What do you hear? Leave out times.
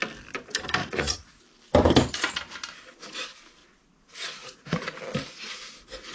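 Scattered clicks and knocks of aluminium angles and composite panels being handled and set down on a workbench.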